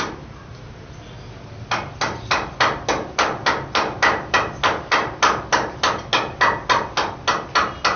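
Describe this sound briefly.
Hand-tool work on a brick window opening.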